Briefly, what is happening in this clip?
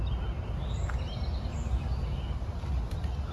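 Several birds chirping and calling, with short chirps and quick downward-sliding whistles throughout, over a steady low rumble.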